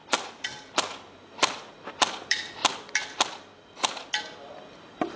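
Airsoft guns firing: a quick, uneven string of sharp snaps, about two to three a second, with a gap of about a second before two last shots near the end.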